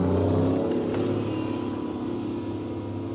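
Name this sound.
diesel engine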